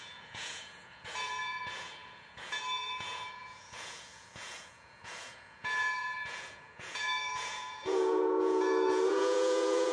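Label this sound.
steam locomotive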